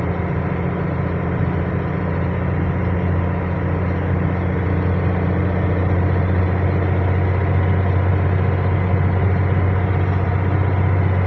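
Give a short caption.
Engine and road noise of a moving vehicle, heard from inside the cab while cruising along a road.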